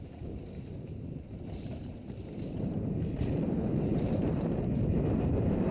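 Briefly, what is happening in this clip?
Downhill mountain bike descending a dirt and gravel trail: wind buffeting the camera microphone over the low rumble and rattle of the tyres and bike, swelling and easing, with a few sharp knocks from bumps.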